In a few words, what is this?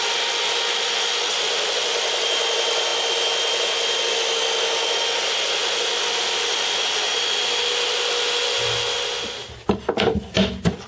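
belt sander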